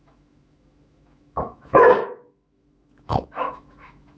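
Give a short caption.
Two dogs play-fighting.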